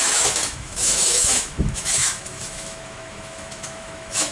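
Plastic protective wrap being pulled and peeled off the body of a new air fryer, rustling in several separate pulls, with a quieter stretch after about two and a half seconds before a last pull near the end.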